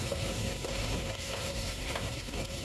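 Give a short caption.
Chopped onion sizzling as it fries in hot oil in a pan, stirred with a wooden spatula that scrapes and knocks against the pan.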